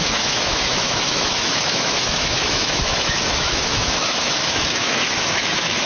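Heavy rain from a sudden downpour falling steadily onto pavement and grass, a loud, even hiss with no let-up.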